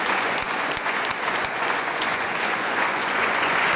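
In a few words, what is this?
applause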